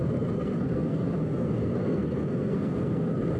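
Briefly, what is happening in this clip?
Steady cabin noise of an airliner in flight, a constant rushing drone with a faint steady whine above it.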